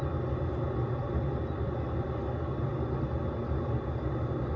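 Single-serve K-Cup coffee maker running with a steady low hum.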